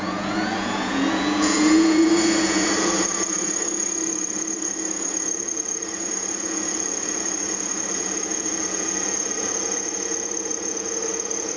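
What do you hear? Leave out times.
Small benchtop metal lathe starting up.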